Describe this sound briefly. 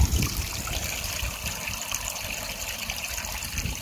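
A thin trickle of water running over rocks between shallow pools in a river shrunk by drought. Low buffeting of wind on the microphone comes and goes.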